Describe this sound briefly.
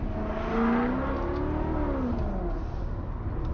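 Maserati Quattroporte's V8 engine and loud aftermarket exhaust, heard from inside the cabin while driving. The engine note climbs under acceleration several times and drops back between pulls.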